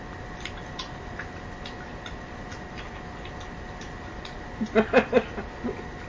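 Light scattered clicks of chopsticks picking food from a plastic container, over a faint steady hum. About four and a half seconds in comes a short burst of a woman's laughter.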